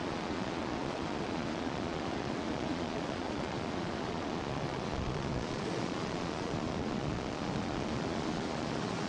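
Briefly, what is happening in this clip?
Storm-force wind rushing steadily through trees, a loud unbroken noise, with wind buffeting the microphone.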